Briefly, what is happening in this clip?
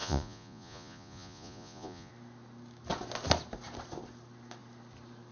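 Cats pawing, scratching and pushing at a pop-up nylon fabric tunnel, with scattered rustles, scrapes and knocks and the patter of paws on a wooden floor; a few louder knocks stand out. A steady low hum runs underneath.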